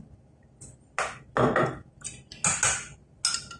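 Metal spoon clinking against a steel pot and a glass jar while serving tapioca pearls: a run of sharp, ringing clinks that starts about half a second in, roughly two or three a second.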